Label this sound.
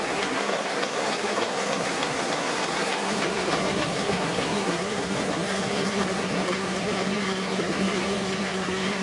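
printing press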